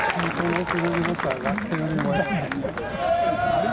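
Several people's voices calling out and talking over one another, some calls held long like shouts, with a few sharp taps in between.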